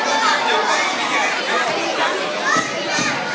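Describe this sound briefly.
Many children's voices chattering and calling out at once, a crowd of young kids, with some adult voices mixed in.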